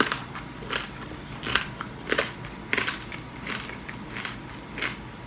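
Close-miked chewing of crunchy food, with a crisp crunch about twice a second.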